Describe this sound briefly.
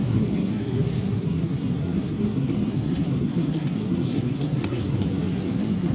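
Strong wind buffeting the microphone: a steady low rumble.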